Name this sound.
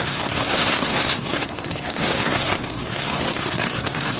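paper wrapper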